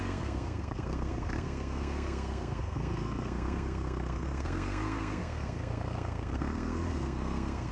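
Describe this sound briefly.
Yamaha YFZ450R quad's single-cylinder four-stroke engine under racing throttle, its pitch rising and falling again and again as the rider opens and closes the throttle.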